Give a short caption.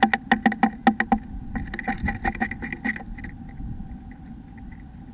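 A blue tit inside a wooden nest box, heard close up.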